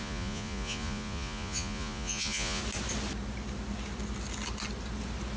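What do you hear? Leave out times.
Metal surgical hemostats and a suture packet being handled on a cloth towel.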